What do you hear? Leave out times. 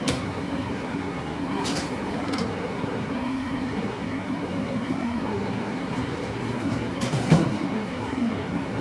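A steady low kitchen hum, with a few sharp knocks of a knife and handling on a plastic cutting board as a banana-leaf-wrapped pork roll is cut and unwrapped.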